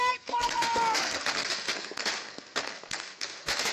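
A long string of firecrackers going off in a dense, irregular run of rapid sharp bangs and crackling. In the first second a high held tone sounds over them and then drops away.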